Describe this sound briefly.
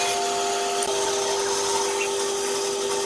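Bandsaw running with a steady hum while its blade cuts curves in a pine board, the hiss of the cut carrying over the motor.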